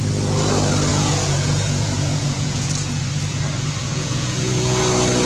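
A motor vehicle's engine running close by, its pitch climbing about half a second in and again near the end.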